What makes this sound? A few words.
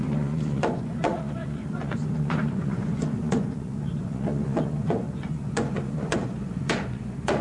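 hammer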